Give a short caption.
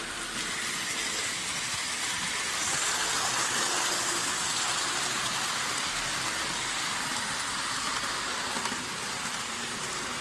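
Märklin model electric railcar running on metal track.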